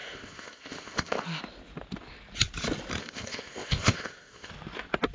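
Footsteps on a steep trail of loose rock: irregular crunches and sharp clacks of boots and stones, several louder knocks about two and a half and three and a half seconds in.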